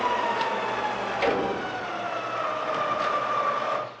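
Electric hoist motor running under load as it winches up a rusty steel pickup bed side that is still attached. Its whine sags in pitch and then climbs back, with a sharp metal crack about one and a half seconds in. The motor stops near the end.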